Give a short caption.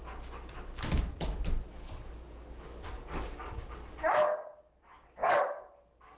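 German Shepherd Dog panting.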